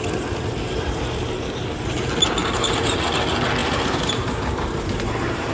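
G-scale model logging train rolling along the track: a steady rumble and clatter of wheels on rail, with a run of high ticks about one and a half to three and a half seconds in.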